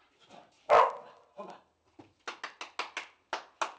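A Staffordshire terrier barks once, loud and short, about a second in. Near the middle a quick run of about a dozen short, sharp clicks follows, several a second.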